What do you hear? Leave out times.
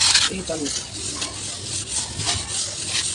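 Steel plastering float and trowel scraping and smoothing wet cement-sand plaster on a brick wall.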